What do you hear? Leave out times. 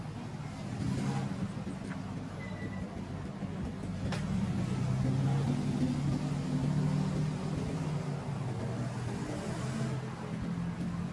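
City street traffic.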